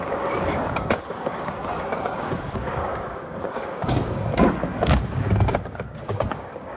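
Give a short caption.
Skateboard wheels rolling steadily over a skatepark's concrete floor. Several sharp clacks of the board cut through at intervals.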